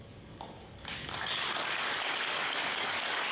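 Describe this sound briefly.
The closing chord of a choir and piano fades away.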